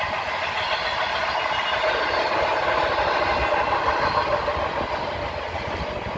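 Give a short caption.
Container freight train wagons rolling over a steel girder railway bridge: a steady rumble and clatter of wheels on the rails.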